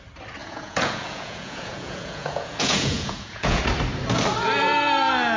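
Skateboard hitting concrete with several sharp thuds and slaps, the loudest and deepest about three and a half seconds in. Right after it, several voices shout together in a long call that falls in pitch.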